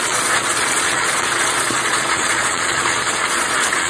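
Chicken thighs and onions sizzling steadily in hot oil in a wok as handfuls of sliced onion are dropped in.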